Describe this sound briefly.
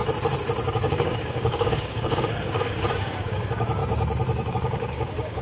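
2011 Suzuki Raider R150's single-cylinder four-stroke engine idling steadily, running very quiet for its age, which the owner credits to good upkeep.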